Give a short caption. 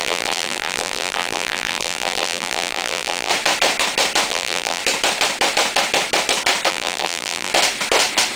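Crosman Pulse M70 fully automatic airsoft gun firing plastic BBs in three long bursts of rapid, evenly spaced clicks.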